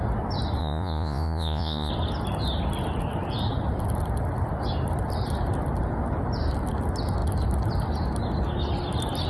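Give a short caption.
Small birds chirping continuously over a steady low background hum.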